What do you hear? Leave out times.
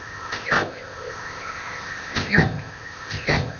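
Corded stand-up screw gun driving screws down through a wooden subfloor into the joists.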